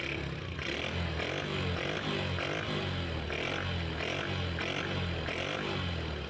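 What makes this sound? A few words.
motorcycle engine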